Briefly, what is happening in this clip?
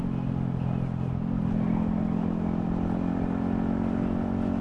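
Yamaha XSR155's single-cylinder engine running under way at a fairly steady cruising pace, with a rumble of wind noise underneath.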